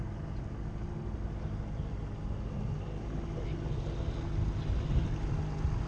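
Small Nissan outboard motor running steadily at low speed, pushing an inflatable dinghy, a little louder near the end.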